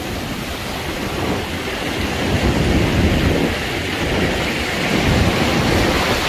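Ocean surf washing around the wader's legs in shallow water, with wind rumbling on the microphone, swelling louder toward the end.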